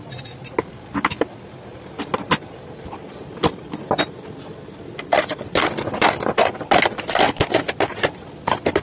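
Small metal fasteners, bolts and screws, clinking against one another and against a wooden board as they are handled: scattered clicks at first, then a busier run of clinks a little past the middle.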